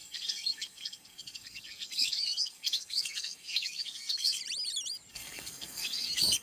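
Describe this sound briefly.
Recorded wild duck calls, used as a hunting lure.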